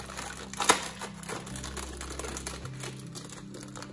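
Thin plastic packaging crinkling and crackling as it is handled in the hands, with one sharper crackle about a second in.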